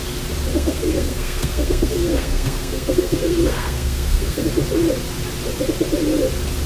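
A dove cooing over and over in repeated low phrases, over a steady low hum.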